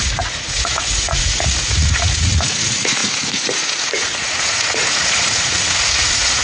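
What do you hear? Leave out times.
Food sizzling steadily as it fries.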